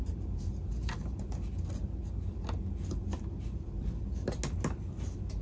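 Light handling sounds from a plastic chainsaw starter housing and its recoil spring being worked into place by hand: a few faint clicks and scrapes over a steady low hum.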